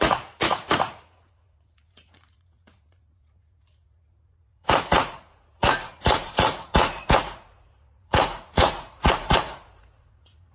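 9mm pistol shots fired in fast strings: about four quick shots at the start, then after a pause of about four seconds a longer run of a dozen or so shots in close groups.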